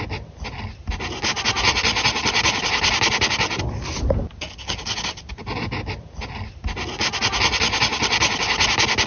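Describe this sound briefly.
Felt-tip sketch marker scratching across coloring-book paper as an area is filled in blue, in two long runs of back-and-forth strokes with short pauses between.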